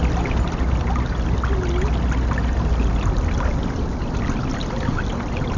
Soundscapes > Nature
A recording of water flowing through a stream in a park.
ambience, field, flowing, Re, recording, stream, water